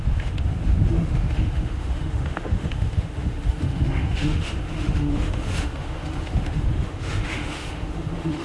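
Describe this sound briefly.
German yellow jackets buzzing in a steady hum close to the microphone around their exposed nest, with a few brief louder noises scattered through.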